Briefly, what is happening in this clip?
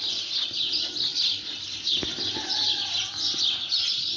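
A large flock of sparrows chirping in a dense, unbroken chatter in a tree at dawn.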